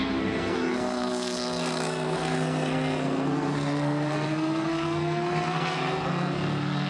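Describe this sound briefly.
Dodge Viper GT3 race car's V10 engine running on track with a deep, continuous note.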